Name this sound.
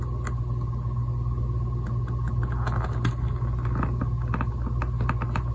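plastic container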